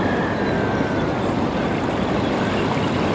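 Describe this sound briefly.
Steady rushing water ambience, with faint scattered clicks and a few brief high chirps over it.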